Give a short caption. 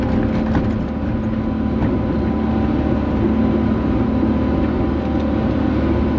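Hyundai excavator's diesel engine running steadily as the machine tracks up a hill, heard from inside the cab.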